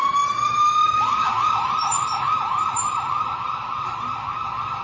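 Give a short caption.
Ambulance siren sounding: a rising wail.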